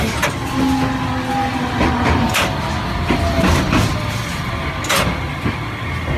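Tokyu Setagaya Line tram heard from inside the car, running with a steady low rumble and a faint motor whine that slowly falls in pitch as it slows. Several sharp knocks of wheels striking rail joints come at irregular intervals.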